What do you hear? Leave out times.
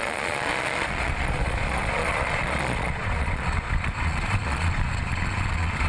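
A drag-racing funny car's supercharged V8 engine running, heard from inside the cockpit.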